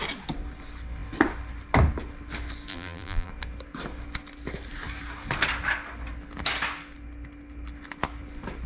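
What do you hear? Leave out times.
Hands rubbing, wiping and handling paint protection film on a car door sill, with scattered clicks and knocks.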